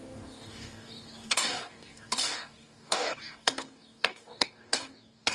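Spatula stirring squid in a wok, scraping and knocking against the pan in a run of about nine strokes that starts about one and a half seconds in.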